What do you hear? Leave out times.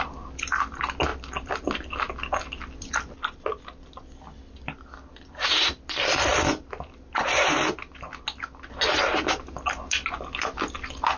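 Close-miked eating of raw seafood (squid sashimi and sea cucumber intestines).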